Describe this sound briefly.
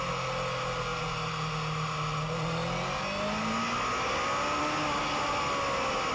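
Onboard sound of a motorcycle engine lapping a circuit.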